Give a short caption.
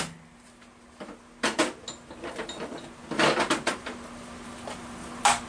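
Ball-peen hammer tapping on a metal disc to drive a freezer-chilled arbor adapter bushing into a warmed V-belt pulley, a shrink fit.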